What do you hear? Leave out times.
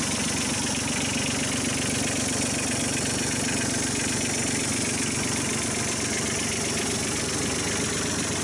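Kubota B8200 compact tractor's diesel engine idling steadily.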